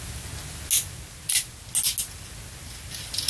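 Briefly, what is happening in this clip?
Steel pick tool clicking and scraping against metal inside a revolver frame while digging out a small broken spring.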